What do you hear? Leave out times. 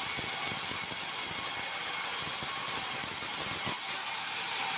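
Large band-saw mill running and sawing red meranti timber: a steady, loud sawing noise over a low machine hum.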